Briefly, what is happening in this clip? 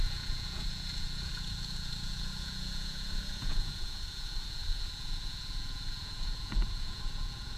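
Motorcycle riding along a rough road, heard from the rider's camera: the engine runs under a steady rumble of wind and road noise, with a constant high whine and a few knocks.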